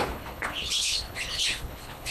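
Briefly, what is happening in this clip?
Small birds chirping over and over in short, high calls.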